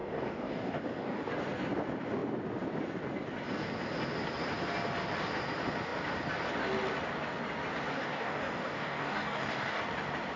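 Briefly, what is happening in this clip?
Tatra 815 UDS-114 telescopic excavator working: its diesel engine runs steadily under hydraulic load, with a faint whine that comes and goes as the boom digs soil and swings to load the tipper.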